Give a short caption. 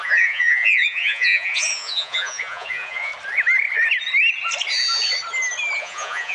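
A dense chorus of many wild birds chirping and calling at once, quick rising and falling notes overlapping without pause, over a steady rush of flowing water.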